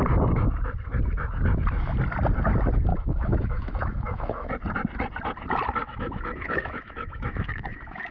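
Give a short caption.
Wet golden retrievers panting hard after swimming. The owner puts it down to excitement rather than heat.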